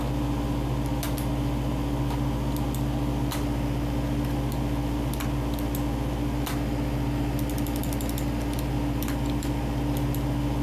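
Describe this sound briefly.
Scattered clicks of a computer keyboard and mouse.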